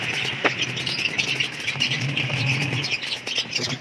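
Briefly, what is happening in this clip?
Many small birds chirping, a dense, continuous run of short chirps.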